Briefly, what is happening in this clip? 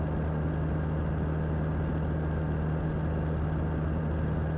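Suzuki DL650 V-Strom's V-twin engine running steadily at an even cruising speed, a constant low hum with no change in pitch or level.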